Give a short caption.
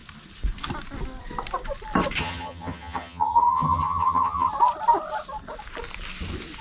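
A flock of domestic hens clucking.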